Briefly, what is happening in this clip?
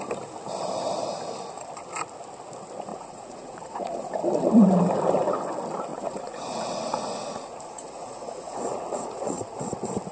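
Scuba regulator breathing underwater, slow and even: each exhale is a burst of bubbling and each inhale a short hiss.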